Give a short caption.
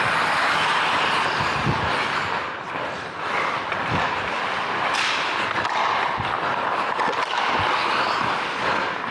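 Hockey skate blades carving and scraping across the ice, heard as a steady rushing hiss, with a few light knocks.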